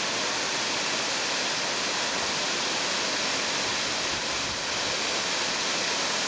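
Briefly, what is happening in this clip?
Ratera waterfall pouring over rocks: a steady, even rushing of falling water.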